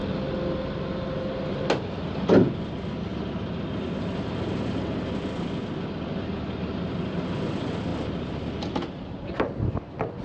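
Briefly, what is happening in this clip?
Boat engine running steadily, with several sharp knocks and clunks on deck.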